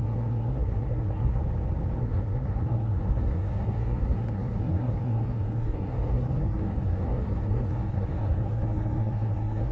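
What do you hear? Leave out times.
Piper PA-28's single piston engine and propeller running steadily on final approach, heard from inside the cockpit as an even drone.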